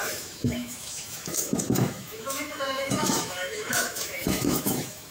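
Meatballs being dropped into a pot of meat broth: a few faint, scattered clicks and knocks against near silence.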